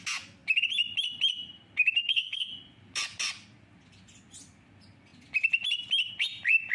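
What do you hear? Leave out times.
Greater green leafbird singing.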